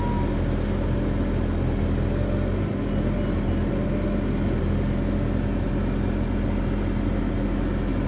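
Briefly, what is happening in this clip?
Compact track loader's engine running at a steady speed as its boom attachment raises a steel rafter on a sling.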